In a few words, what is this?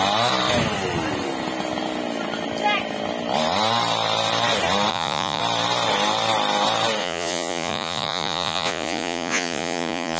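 chainsaw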